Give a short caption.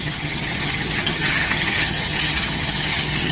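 Raw pork chunks dropped into a hot oiled pan of fried onions, with a sharp knock as they land.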